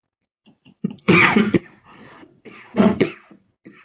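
A man coughing in two short bouts, about a second and a half apart.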